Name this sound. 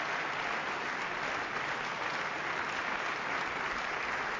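audience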